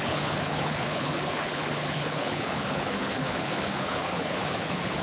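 Steady splashing and rushing water from a field of swimmers racing front crawl in an indoor pool.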